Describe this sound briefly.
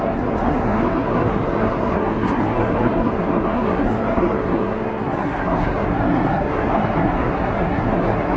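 Boeing 777-300ER cabin noise in cruise flight.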